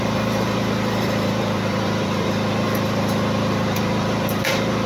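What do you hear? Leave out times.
Steady machine hum with a few fixed tones running unchanged.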